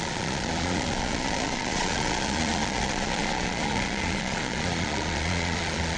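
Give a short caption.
Steady rain hiss during a thunderstorm.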